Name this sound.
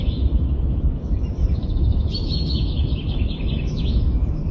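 songbird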